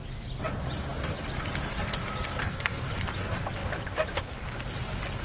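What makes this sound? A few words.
bird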